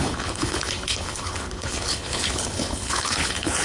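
Plastic shipping packaging crinkling faintly as it is unwrapped by hand, in scattered small crackles.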